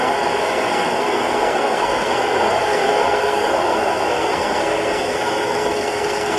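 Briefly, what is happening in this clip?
Cat Lexion combine harvester cutting wheat: a steady whirring hiss of its engine and threshing machinery.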